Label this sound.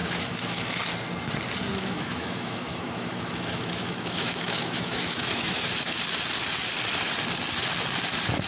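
plastic bag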